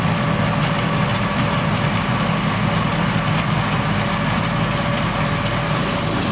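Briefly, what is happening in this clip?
Tractor and Feraboli round baler working in hay, the baler's pickup, rotor and chains clattering over a steady engine drone.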